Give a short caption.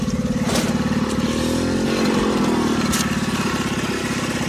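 Dirt bike engine idling with a fast, even pulse.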